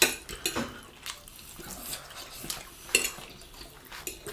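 A metal fork tapping and scraping on a ceramic dinner plate while food is eaten: scattered light clinks, the sharpest about three seconds in.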